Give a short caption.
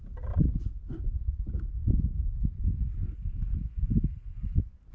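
Handling noise on a plastic fishing kayak while a lure is fished.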